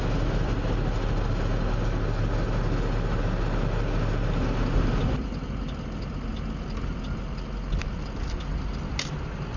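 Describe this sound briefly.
Engine and road noise of a vehicle heard from inside its cabin while driving.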